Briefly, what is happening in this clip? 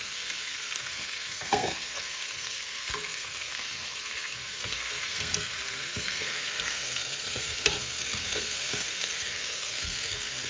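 Meat and onion sizzling as they sear in a stainless steel pressure-cooker pot, with a metal spoon now and then knocking against the pot as they are stirred.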